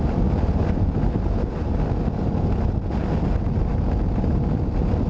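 Wind rushing over a helmet-mounted camera's microphone on a motorcycle at motorway speed, a loud steady low rumble with a faint steady engine note under it.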